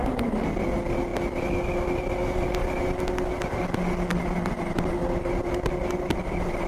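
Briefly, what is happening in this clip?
Superbike with an aftermarket SC Project exhaust.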